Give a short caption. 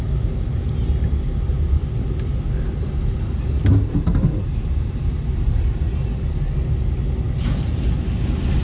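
A steady low rumble.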